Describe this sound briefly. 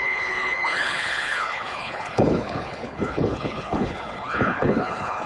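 Pro wrestling arena crowd shouting and cheering, with many high-pitched voices calling out in long held yells.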